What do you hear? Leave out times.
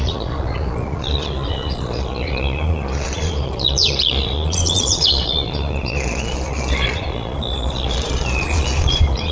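Dawn chorus: several songbirds singing at once in overlapping phrases, faint, over a low steady background rumble.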